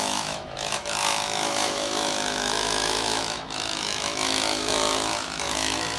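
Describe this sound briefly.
Handheld electric percussion massager with a red infrared lamp head running against a person's lower back: a steady motor buzz whose pitch shifts as the head is pressed and moved, with brief dips in level several times.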